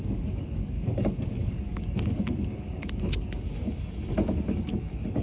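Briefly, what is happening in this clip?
Limited Express Yakumo train running at speed, heard inside the passenger car: a loud, steady low rumble of wheels on rail.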